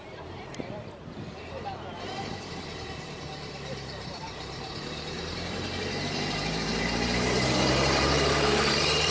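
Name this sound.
engine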